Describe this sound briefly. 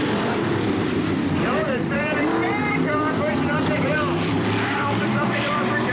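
Several dirt-track stock car engines running hard together as the pack goes round the track, their pitch rising and falling. A voice talks over the engines at times.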